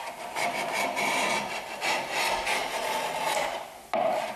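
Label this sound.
hand plane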